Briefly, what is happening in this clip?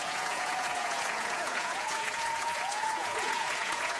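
A crowd applauding steadily, with faint cheers rising and falling in it.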